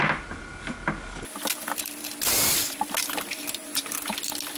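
Metal hand-tool work in an engine bay: a wrench clicking and clinking against bolts and a small steel bracket as the bracket is unbolted. A brief scraping noise about halfway, and a quick run of clicks near the end.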